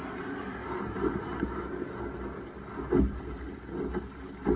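Wind rumble on the microphone and water rushing past the hull of a Laser dinghy under sail, with two sharp knocks, one about three seconds in and one near the end.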